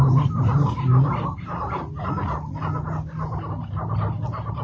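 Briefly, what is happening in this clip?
Chukar partridges calling, a rapid run of repeated short chuck notes going on throughout, over a steady low hum.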